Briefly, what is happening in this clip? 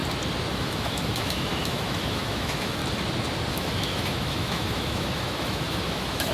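Wood fire crackling in a small fire-pit grill.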